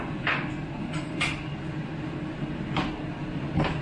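Several short, sharp kitchen clicks and ticks, spaced irregularly, over a steady low hum.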